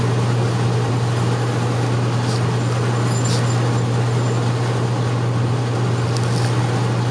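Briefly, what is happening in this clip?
Steady low hum with an even hiss over it, unchanging throughout, and a few faint soft ticks here and there.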